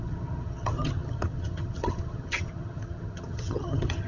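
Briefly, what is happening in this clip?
Tennis rally.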